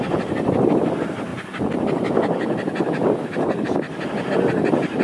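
Dog panting hard during an uphill desert hike, a steady run of breathy pants.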